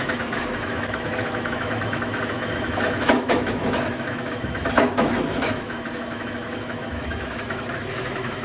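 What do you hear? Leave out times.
A machine running with a steady hum, over which thin plastic bags crackle sharply again and again as rubber drum bushes are packed into them by hand.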